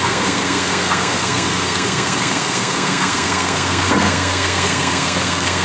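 Kubota DC-70 Plus combine harvester's diesel engine running at a steady drone while harvesting rice, with one brief knock about four seconds in.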